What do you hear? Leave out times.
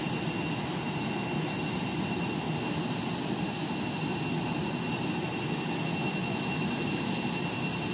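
Steady jet whine and rushing noise of airliners on an airport apron, with a high, unwavering tone over the rush.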